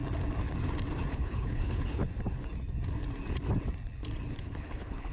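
Wind buffeting the camera microphone on a mountain bike riding fast down a dirt singletrack, with the tyres rumbling over the trail and a few knocks and rattles from bumps, three of them sharper, in the second half.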